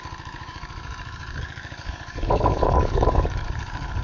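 Single-cylinder Jiangfa diesel engine of about 10 horsepower running steadily with an even low chugging, driving an irrigation water pump. A louder burst of noise comes about two and a half seconds in and lasts about a second.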